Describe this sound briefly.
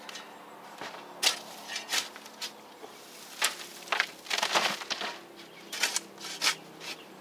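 Dry chicken-coop bedding and compost being scraped and dug out with a hand tool.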